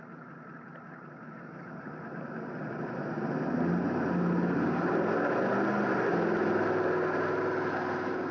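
Chevrolet pickup truck engine revving hard under load as the truck tows a trailer through mud with its rear wheels spinning. It grows louder from about two and a half seconds in and stays high.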